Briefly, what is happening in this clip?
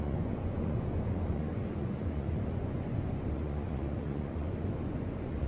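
Steady rushing room noise with a low hum underneath, even throughout, with no distinct knocks or clanks.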